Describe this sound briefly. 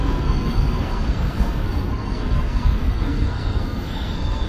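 Electric subway train running on the rails with a steady low rumble and faint high wheel-squeal tones.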